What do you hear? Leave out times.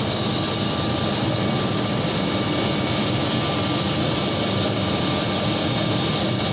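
Steady jet-turbine noise of an airliner on the apron: a continuous roar with a high-pitched whine.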